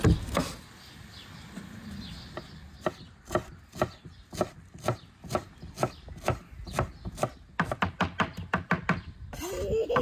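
Large kitchen knife chopping fresh herbs on a wooden cutting board: a few chops at the start, a short pause, then steady chopping about two strokes a second that quickens into rapid chops near the end.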